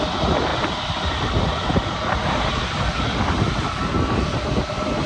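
Jet airliner engines running, heard as a steady rush with a faint steady whine, under heavy wind buffeting on the microphone.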